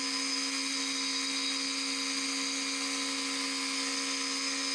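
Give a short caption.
Dremel rotary tool running steadily at about 15,000 RPM, a steady high-pitched whine, as its 60° V-bit mills a thread into a slowly turning beech dowel on the lathe.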